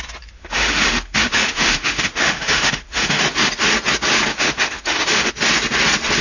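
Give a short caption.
Loose Lego bricks clattering as a hand rakes and stirs through them in a plastic storage tub: long runs of dense, rapid clicking, with a few brief pauses.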